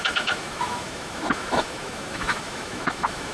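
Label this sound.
ratchet wrench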